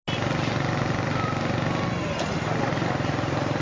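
Small motorcycle engines running steadily at low speed, a fast even pulse of firing strokes that starts abruptly just after the opening.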